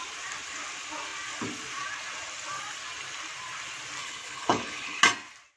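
Battered potato sticks deep-frying in hot oil in a pan, a steady sizzle, as a metal spatula turns them. Two sharp knocks near the end, then the sizzle cuts off abruptly.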